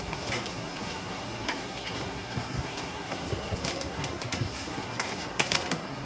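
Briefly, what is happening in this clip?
Scattered light knocks and scrapes from a raccoon clawing at the lids of plastic wheeled garbage carts.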